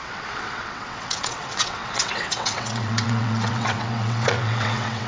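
Scattered sharp clicks and taps on the plastic bowl of a kitchen scale as a ground squirrel shifts in it and is held down by hand. A low steady hum runs under the second half.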